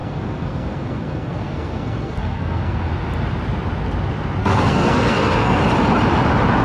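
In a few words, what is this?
traffic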